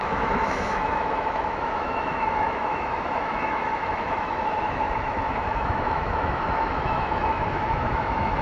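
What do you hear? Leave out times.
Freight train of open-top wagons rolling past close by.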